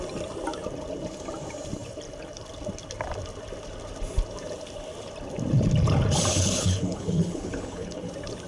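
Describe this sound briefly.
Scuba breathing through a regulator underwater.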